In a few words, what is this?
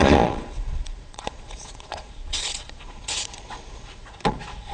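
hand tools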